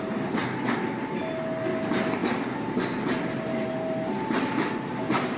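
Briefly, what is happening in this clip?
Container freight train rolling past with a steady rumble and repeated wheel clicks over the rail joints. Over it, the level-crossing warning alarm sounds a two-tone high-low signal over and over, warning that a train is on the crossing.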